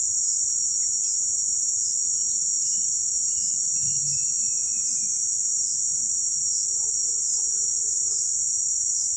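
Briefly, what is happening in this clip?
Steady, high-pitched drone of a forest insect chorus.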